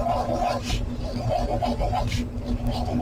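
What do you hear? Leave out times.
Pen drawing on brown kraft paper: faint scratching strokes in short bursts with brief pauses between them.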